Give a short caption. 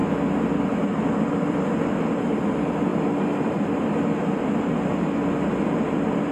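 Cockpit cabin noise of a Cessna P210 Silver Eagle in flight: its turboprop engine and propeller make a steady, even drone with a constant low tone in it.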